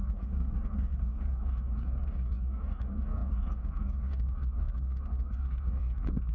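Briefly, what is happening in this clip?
Steady low rumble of wind buffeting and tyre-on-pavement noise from a bicycle rolling along a paved path, heard through a bike-mounted GoPro. Now and then a faint tick.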